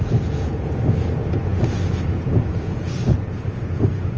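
Car driving, heard from inside: a steady low engine and road rumble, with short soft thumps every half second to a second.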